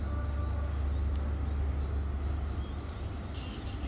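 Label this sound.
shipyard ambience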